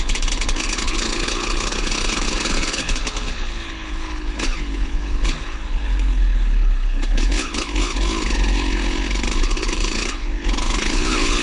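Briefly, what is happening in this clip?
Two-stroke motorcycle engine running and revving, its pitch climbing and falling back again and again.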